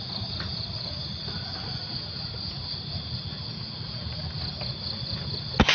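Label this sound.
air rifle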